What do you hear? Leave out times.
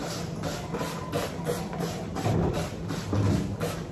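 Kitchen cleaning sounds.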